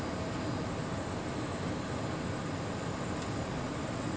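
Steady cockpit noise of a Cessna Citation Mustang business jet in flight: a low, even rush of airflow and its two Pratt & Whitney Canada PW615F turbofans.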